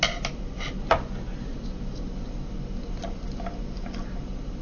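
Light plastic clicks and taps from hands pushing green drinking straws onto a small plastic toy truck, a few in the first second and a couple of fainter ones around three seconds in, over a steady low hum.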